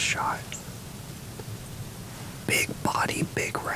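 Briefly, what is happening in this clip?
A man whispering in short phrases with brief pauses between them.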